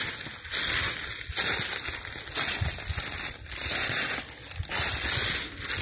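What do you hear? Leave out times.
Footsteps crunching through dry fallen leaves at a steady walking pace, about ten even steps.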